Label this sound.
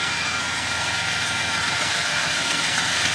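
freight train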